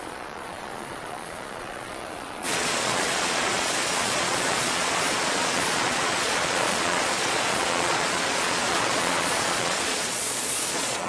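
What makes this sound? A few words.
jet engine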